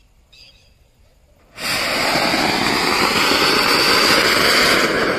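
Large colourful anar (flower-pot fountain firework) igniting about one and a half seconds in and spraying sparks with a loud, steady rushing hiss that starts abruptly and begins to die away at the very end.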